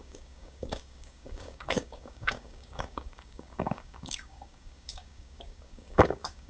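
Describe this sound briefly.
Eating sounds: biting and chewing.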